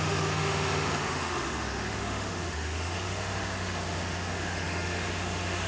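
Off-road 4x4's engine running at low revs as it crawls over a rutted trail, with the pitch dipping and then picking up again about one and a half to two and a half seconds in.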